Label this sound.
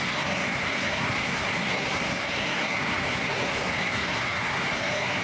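passing train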